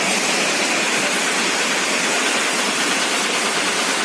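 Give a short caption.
Heavy rain falling, a dense steady hiss.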